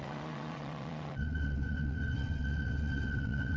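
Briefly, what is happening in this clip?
Straight-piped 540-cubic-inch Donovan aluminum big-block V8 of a 1969 Camaro Z28 race car running at a steady cruise.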